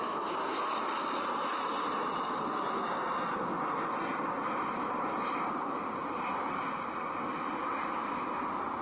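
Embraer E175 regional jet's twin turbofans at takeoff thrust as it climbs out: a loud, steady jet roar. A faint high whine rides on top and fades out by about three seconds in.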